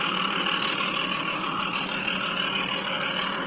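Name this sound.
model locomotive sound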